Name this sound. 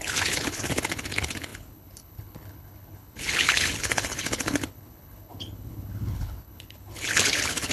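bird bathing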